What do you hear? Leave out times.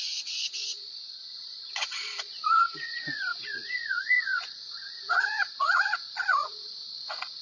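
A lyrebird singing a varied mimicry sequence. It begins with warbling whistled glides.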